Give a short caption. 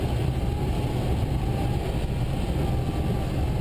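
Steady rush of airflow noise inside a glider cockpit in flight, with a constant low hum underneath and no break throughout.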